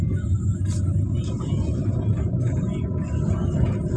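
Steady low rumble of a car driving along a country road, engine and tyre noise heard from inside the cabin, with a faint click about a second in.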